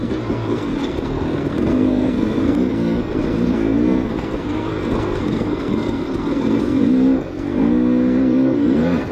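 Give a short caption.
Off-road motorcycle engine revving up and down over and over.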